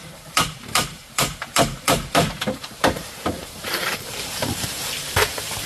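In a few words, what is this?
hammer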